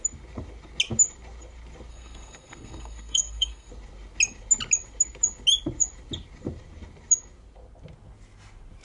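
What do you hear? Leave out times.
Portable wind-up gramophone being wound by its crank handle.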